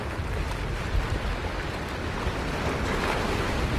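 Small surf waves breaking and washing up a sandy beach, with steady wind buffeting the microphone as a low rumble.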